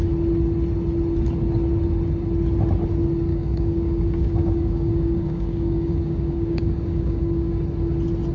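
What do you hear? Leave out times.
Cabin noise of an easyJet Airbus jet taxiing on idling engines.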